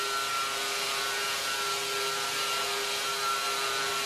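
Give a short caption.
Sustained drone of many steady held pitches layered into a dense cluster over a hiss, changing very little throughout.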